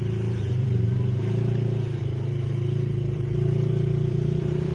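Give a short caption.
Polaris RZR XP 4 1000 side-by-side's engine running hard under load, its revs rising and falling as it tows a Toyota SUV up a steep dirt hill.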